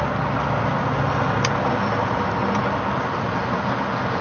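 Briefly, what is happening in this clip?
Steady background rumble with a few short, sharp clicks and smacks from eating a roasted chicken drumstick.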